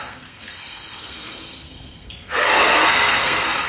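A woman breathing hard during a resistance-band exercise: a faint breath trailing off at the start, then one longer, louder breath beginning about two and a half seconds in.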